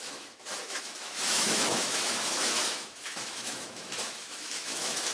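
Clear plastic film being pulled and crumpled off a rolled mattress: loud crinkling and rustling, strongest from about one and a half to three seconds in and again near the end.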